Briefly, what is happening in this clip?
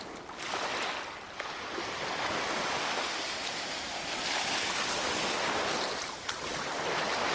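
Small sea waves washing in the shallows.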